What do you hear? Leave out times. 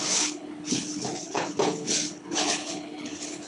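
Plastic wrap crinkling and rustling as hands press and smooth it over a plastic tub, in a string of short, irregular crackles.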